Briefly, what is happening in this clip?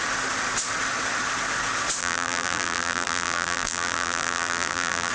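Homemade Van de Graaff generator running, its motor-driven belt giving a steady whir.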